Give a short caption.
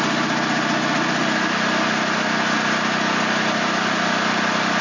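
Champion portable generator's 196cc single-cylinder four-stroke engine running after a cold start, as its choke is slowly eased from choke toward run.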